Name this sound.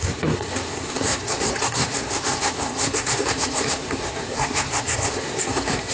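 pencil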